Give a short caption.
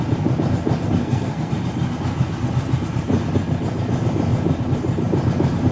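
A boat's engine running steadily under way, a low, even drone.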